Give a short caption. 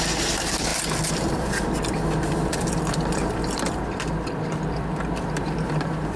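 Steady low hum inside a car's cabin.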